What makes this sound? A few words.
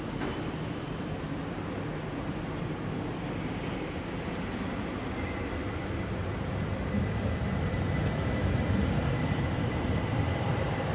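train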